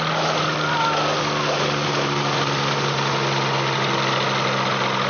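Engine and propeller of a motorized hang glider on floats, running with a steady drone as the craft skims across the water.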